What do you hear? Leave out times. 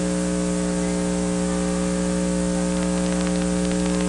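Steady electrical mains hum on the recording's audio track, a stack of even buzzing tones that does not change, over faint static.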